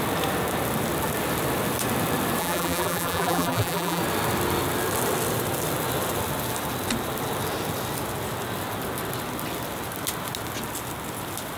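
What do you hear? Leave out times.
Fire burning across a tabletop model village on cotton-wool snow: a steady crackling rush of flames, with a few sharp pops now and then.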